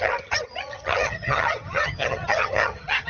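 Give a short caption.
Several dogs barking and yelping in quick, overlapping succession, the calls short and high-pitched.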